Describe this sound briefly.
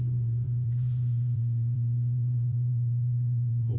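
Loud, steady low hum.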